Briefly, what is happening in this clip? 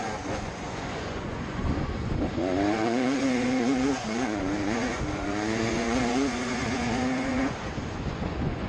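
GasGas EC 250 two-stroke enduro motorcycle ridden hard. The engine pitch climbs through repeated rev runs as the rider accelerates and shifts up.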